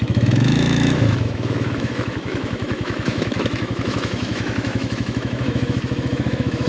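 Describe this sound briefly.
Motorcycle engine running under way at low speed, its exhaust pulses steady and even.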